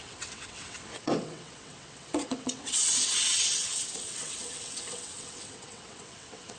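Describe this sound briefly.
Hand tools clinking and scraping against the exhaust and its steel hangers while an old rubber exhaust mount is worked off by hand: irregular knocks, clicks and scrapes.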